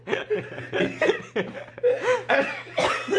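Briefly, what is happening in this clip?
A person coughing again and again, mixed with laughter, from the burn of very spicy Korean noodles.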